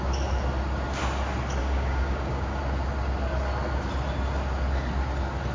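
Badminton rally: two sharp racket hits on the shuttlecock, about half a second in and again near the end, with short high squeaks of court shoes in between. A steady low hum runs underneath.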